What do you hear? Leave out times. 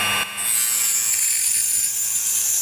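Proxxon FBS 240/E mini drill running with a thin cutting disc, cutting into a white plastic sheet: a steady high motor whine.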